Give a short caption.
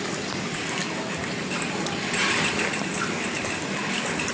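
Dog and rabbit scuffling in a wire pet cage.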